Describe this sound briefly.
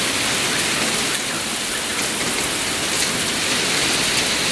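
Heavy thunderstorm downpour: a dense, steady hiss of rain, with squall wind gusting through the trees.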